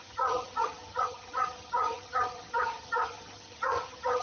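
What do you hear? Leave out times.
Belarusian hound baying faintly.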